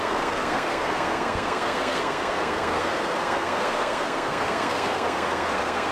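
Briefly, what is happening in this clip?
Fast, shallow river rushing over rocks, a loud steady flow of whitewater.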